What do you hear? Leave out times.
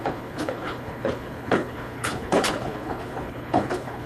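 Eggs being set one at a time into a clear plastic egg holder tray: about a dozen light, irregularly spaced clicks and taps of eggshell against plastic.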